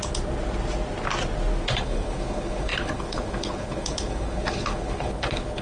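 Computer keyboard and mouse clicks, irregular and sharp, as Blender shortcuts such as Ctrl L are pressed. A faint steady electrical hum runs underneath.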